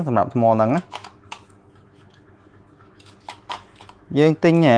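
A man talking, with a pause in the middle in which a few light plastic clicks come from AA batteries being pressed into the battery compartment of a toy drone's remote controller.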